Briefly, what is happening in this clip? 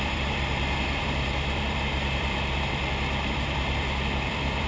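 Helicopter in flight heard from inside the cabin: a loud, steady drone of rotor and turbine engine with a low hum and an even rushing hiss.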